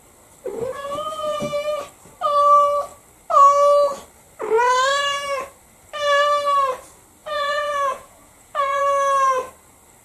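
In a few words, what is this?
cat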